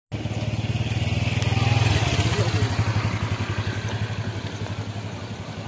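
Motorcycle engine running with a steady low firing beat, growing louder to about two seconds in and then slowly fading.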